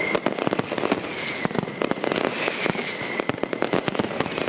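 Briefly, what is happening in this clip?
Aerial fireworks display: a dense, continuous run of shell bangs and crackling.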